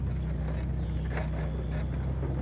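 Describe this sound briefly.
Small pickup truck driving slowly over rough pasture: the engine drones steadily, with scattered knocks and rattles from the bouncing load bed.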